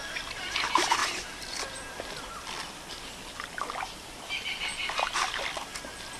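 Irregular splashing and sloshing of feet wading through a flooded paddy field while sprouted rice seed is broadcast by hand onto the wet mud.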